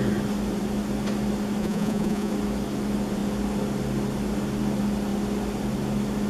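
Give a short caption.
Steady electrical hum over an even hiss of room tone in a small workshop.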